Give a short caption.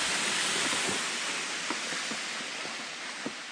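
Plastic sled hull sliding over snow with footsteps crunching in deep snow: a steady hiss that swells and eases, with faint crunches through it.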